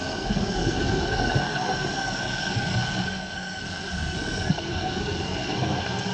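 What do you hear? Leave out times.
Underwater sound through a dive camera's housing: a steady engine drone with a constant whine, typical of a boat motor carrying through the water, under a rumbling rush of noise that swells and fades, such as divers' exhaled bubbles.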